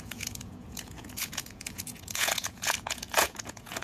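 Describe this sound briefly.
Wrapper of a 2018 Bowman baseball card pack being torn open at its crimped seam and crinkled in the hands.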